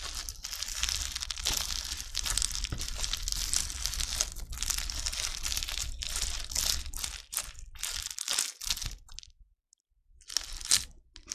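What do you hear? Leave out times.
Crunchy bingsu slime being squished and worked, a dense run of crackling crunches from the beads in the slime. It stops briefly a few times.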